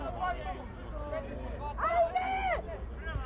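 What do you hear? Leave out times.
Players and coaches shouting across a football pitch.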